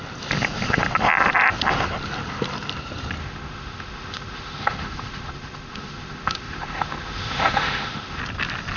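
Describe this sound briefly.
A baitcasting reel being cranked steadily to wind in a hooked fish: a faint, even whir, over wind and water lapping at the inflatable boat.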